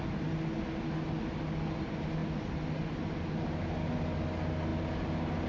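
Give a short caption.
Scania L94UB single-deck bus's rear-mounted diesel engine, heard from the back seat over the engine bay, pulling steadily under way with a constant low drone and road noise.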